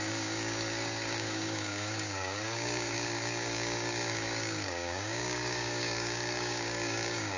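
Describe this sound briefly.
Small gasoline earth auger (post-hole digger) running at full throttle, its bit drilling into soil.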